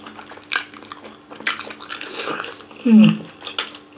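Close-up eating sounds: wet lip smacks, sucking and chewing of slimy ogbono soup and fufu eaten by hand, in sharp clicks, with a short murmured "mm" about three seconds in.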